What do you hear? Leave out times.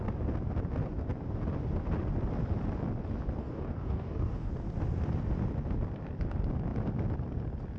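Motorcycle riding heard from an on-bike camera.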